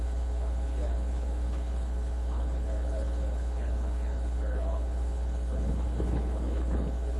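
Steady low electrical mains hum on the lecture-hall recording. A faint, distant voice runs under it, a little stronger about five and a half seconds in, most likely an audience member asking a question.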